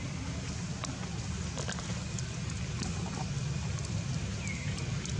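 Outdoor ambience: a steady low rumble with scattered light clicks, and two brief high chirps that fall in pitch, one just after the start and one about four and a half seconds in.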